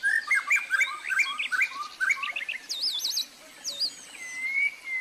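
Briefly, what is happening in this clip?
Several songbirds chirping and singing, with overlapping trills and rapid runs of repeated high notes.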